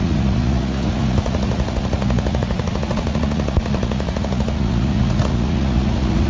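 Automatic machine-gun fire at a distance, with several guns going at once in a continuous rattle. A dense run of rapid shots stands out from about a second in to past the middle, over a steady low drone.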